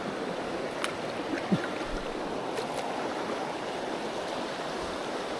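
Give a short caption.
Shallow mountain trout river flowing steadily over rocks.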